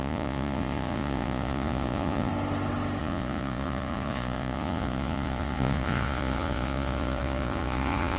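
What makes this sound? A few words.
skid steer engine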